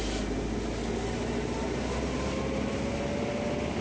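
A car's engine and road noise heard from inside the cabin while driving slowly: a steady low rumble with a faint engine tone that rises slightly in the second half.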